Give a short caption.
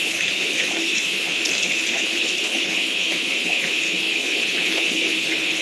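Steady outdoor pond ambience from a livestream microphone: a continuous high-pitched hiss with a few faint scattered ticks.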